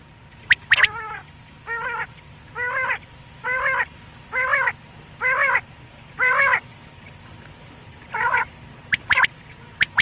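Common quail calling: a run of about eight wavering notes a little under a second apart, with short sharp call notes near the start and again near the end.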